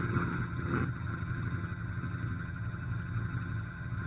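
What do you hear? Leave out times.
Sport motorcycle engine idling, heard close up from a camera mounted on the bike.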